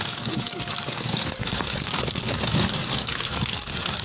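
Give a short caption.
Live tilapia tipped out of a box onto wet wooden planks: a dense, steady clatter of many fish slapping and flopping against the boards and each other, with splashing water.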